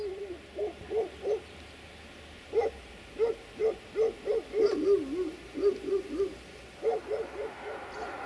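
A dog barking repeatedly in short, wavering barks, in groups: a few near the start, a long run from about two and a half to six and a half seconds in, and three more near the end.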